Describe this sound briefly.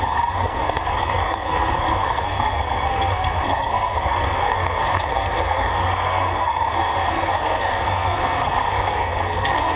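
Off-road race vehicle driving fast on a gravel dirt road, heard from inside its caged cockpit: loud, steady engine and road noise with a deep rumble.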